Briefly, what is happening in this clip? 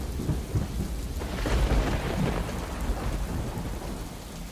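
Thunderstorm.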